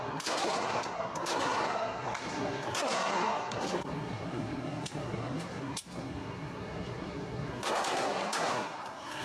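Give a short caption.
Glock 42 .380 ACP pocket pistol fired in quick strings of shots with short pauses between them, each shot sharp and echoing off the walls of an indoor range.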